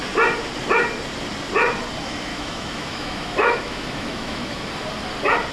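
An animal giving six short, sharp calls, spaced unevenly about half a second to two seconds apart.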